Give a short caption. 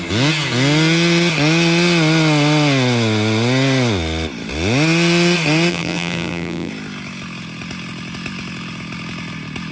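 Stihl MS 881 large-displacement two-stroke chainsaw running at full throttle while cutting through a tree trunk, its engine pitch dipping and recovering as the chain bogs under load in the wood, with a few brief deeper dips.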